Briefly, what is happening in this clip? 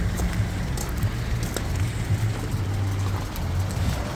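Peugeot 208's 1.2-litre three-cylinder petrol engine idling steadily, heard from outside the car, with a few short clicks.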